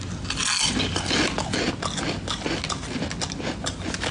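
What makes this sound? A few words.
chewing snack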